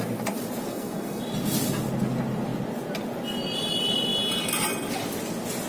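Wires and small plastic connectors being handled inside a metal instrument housing: a few faint clicks over a steady background rumble. A brief high tone is heard from about three to four and a half seconds in.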